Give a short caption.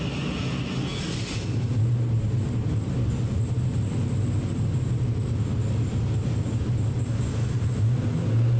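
Twin-turbocharged Steve Morris Engines SML racing engine making a dyno pull: it runs steady under load.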